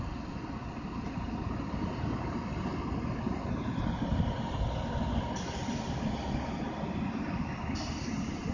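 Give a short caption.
Caterpillar 320C excavator's diesel engine running hard under load as the machine, stuck in swamp mud, works its hydraulics to free itself, with a high whine that dips and rises a few times.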